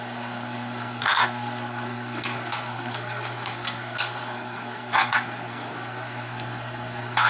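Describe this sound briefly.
Solder flux crackling and spitting as a hot soldering iron wicks old solder into copper desoldering braid on a steel tremolo claw.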